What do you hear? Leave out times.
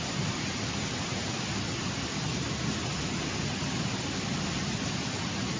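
Air-bubble sweet corn washing machine running: water churning and hissing steadily in its stainless tank, stirred by air bubbles and spray bars.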